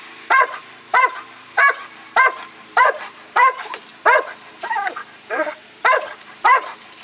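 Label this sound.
dog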